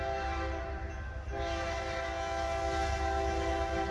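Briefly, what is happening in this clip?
Freight locomotive's multi-note air horn blowing a run of long blasts for a grade crossing, over the rumble of the train growing louder as it nears and passes.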